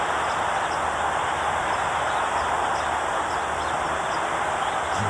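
Milk cow giving a low, rumbling growl that begins near the end and grows louder, a warning sign that she is upset by the dog in front of her. Before it there is only steady background hiss.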